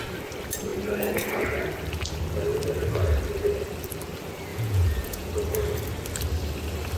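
Hot oil in a wok sizzling and bubbling as pieces of battered chicken are lowered in to deep-fry, with a few sharp clicks of a metal spoon and utensil.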